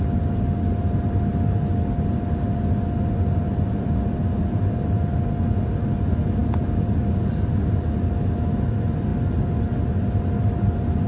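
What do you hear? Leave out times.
Cabin noise of a Boeing 787-9 climbing after takeoff: a steady jet-engine and airflow roar, mostly low.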